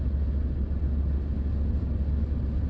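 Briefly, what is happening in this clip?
Steady low rumble of a car cruising at motorway speed, heard from inside the cabin: tyre roar and engine noise.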